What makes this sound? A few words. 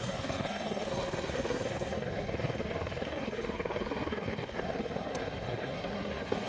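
helicopter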